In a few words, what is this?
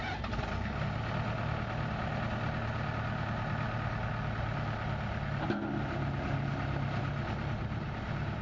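bulldozer engine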